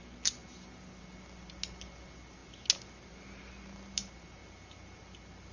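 TEC Accessories Orbiter fidget toy: its metal ball clicking against the metal body as it is worked in the fingers. Four sharp, single clicks come at uneven gaps of a second or more.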